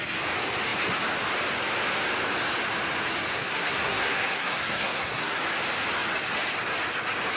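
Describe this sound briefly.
Fire hose nozzle spraying a strong water stream, a loud steady rushing hiss.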